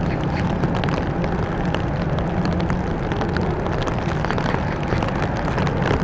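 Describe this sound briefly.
Rain pattering and crackling on and around the microphone in gusty wind, over the steady low hum of an ATR 72-600's two turboprop engines as the aircraft taxis slowly on the wet runway.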